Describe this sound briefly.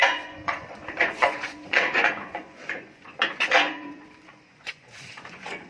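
Irregular metal clanks and clinks as the steel mould parts of a concrete block machine are handled and fitted by hand, some knocks ringing briefly.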